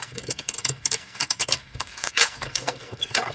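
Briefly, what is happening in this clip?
Metal clanks, clicks and rattles of a Record No. 4 bench vise on a steel tilting base as it is tilted by hand into different positions.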